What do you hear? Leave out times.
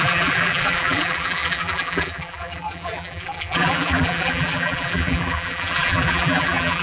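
Massey Ferguson 7250 tractor's diesel engine running.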